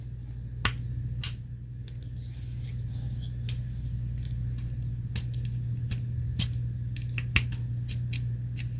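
Scattered light clicks and taps of small metal carburetor parts and a screwdriver being handled in a bowl, over a steady low hum.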